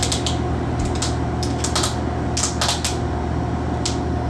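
Irregular sharp clicks and taps of a knife and a plastic olive-oil container on a wooden cutting board as the container is worked open, over a steady low hum.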